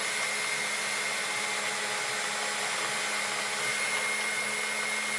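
Bosch 450 W stand mixer running at a steady speed, its beaters whisking egg batter in the bowl: an even motor whine that holds one pitch.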